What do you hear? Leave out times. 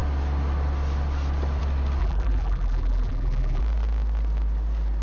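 Roadster's engine and road noise heard from inside the car while driving: a steady low drone under a haze of wind and tyre noise.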